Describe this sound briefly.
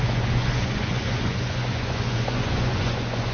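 Wind buffeting the microphone and vehicles hissing through slush on a snowy road.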